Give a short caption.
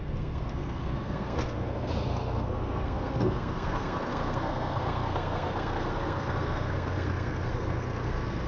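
Semi-truck diesel engine idling steadily.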